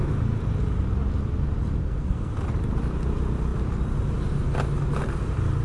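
Motor vehicle running on the road: a steady low engine and road rumble.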